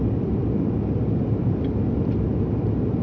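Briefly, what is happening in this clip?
Airliner cabin noise in flight: a steady, low roar with no change.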